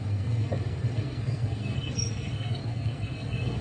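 Steady low rumble of an idling vehicle engine, with a light click about three-quarters of a second in.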